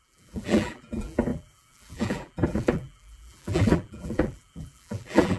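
Hands mixing and squeezing a wet ground-meat mixture in a glass bowl, giving irregular short bursts of handling noise and bowl knocks about once or twice a second.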